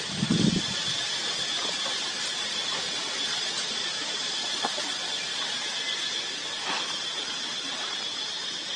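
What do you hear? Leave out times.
Outdoor ambience with a steady, high, even buzz.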